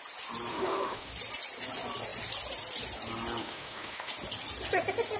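Steady rain falling, a continuous dense hiss.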